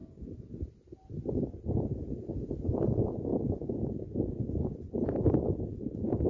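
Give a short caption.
Gusty wind buffeting the microphone.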